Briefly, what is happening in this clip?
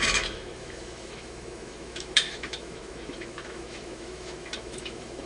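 Metal tools clinking and tapping against the steel chassis and wire leads of a vintage tube radio while a capacitor is being fitted.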